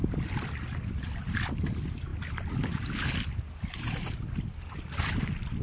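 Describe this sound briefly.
Wind buffeting the microphone in a steady low rumble.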